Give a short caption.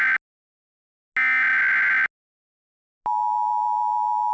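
Emergency Alert System broadcast tones.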